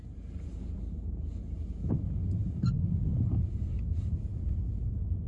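Low road and engine rumble heard inside a moving car's cabin, fading in at the start, with two short knocks about one and a half and two and a half seconds in.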